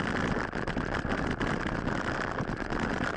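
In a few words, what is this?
wind noise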